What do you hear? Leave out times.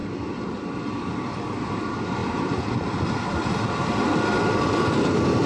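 Locomotive-hauled regional passenger train, led by Bo-Bo locomotive 425576-2, moving along the station track.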